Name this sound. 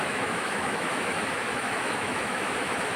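floodwater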